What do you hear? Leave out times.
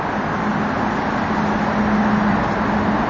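Moscow metro train approaching the platform: a steady rumble that grows slowly louder.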